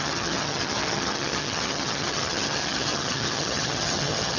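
Steady rushing of floodwater pouring across a flooded road from an overflowing lagoon.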